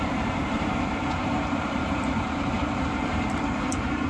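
Steady machine rumble with a constant low hum, and a few faint light clicks of small metal tool bits being handled.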